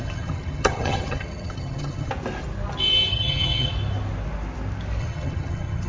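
Wooden spatula stirring and turning dry semolina pulao in an aluminium pan: a soft rustle with a couple of sharp knocks against the pan, over a steady low hum. About three seconds in comes a brief high-pitched toot lasting about a second, the loudest sound here.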